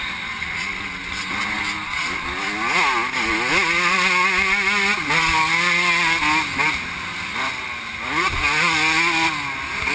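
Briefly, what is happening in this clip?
Vintage 125 cc two-stroke motocross bike revving hard through the gears, its engine pitch climbing and dropping again and again as the rider shifts and rolls off, with wind rushing over the helmet-mounted microphone.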